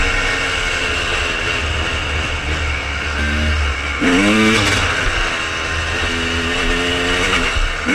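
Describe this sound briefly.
1995 Honda CR250R's single-cylinder two-stroke engine, with Pro Circuit pipes, running as the bike rides along. It revs up in short throttle bursts with the pitch rising each time.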